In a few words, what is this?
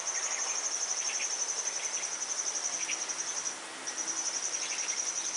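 insect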